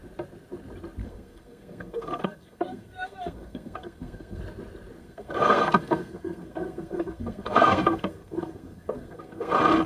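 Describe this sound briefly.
Sailboat under way.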